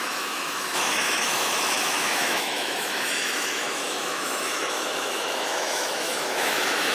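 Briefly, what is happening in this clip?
Oxyacetylene torch flame hissing steadily as it preheats a 3/8-inch metal plate, burning off a layer of acetylene soot before welding. The level swells and eases slightly as the flame moves over the plate.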